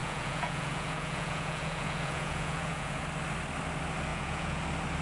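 Borewell drilling rig's engine running steadily with an even low hum.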